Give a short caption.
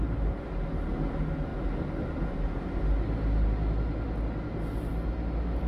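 Inside a Scania single-deck bus on the move: the diesel engine's steady low rumble with drivetrain hum and road noise.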